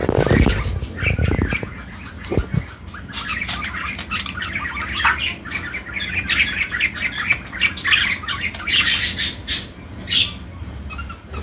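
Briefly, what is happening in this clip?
Pet budgerigars chirping and chattering softly.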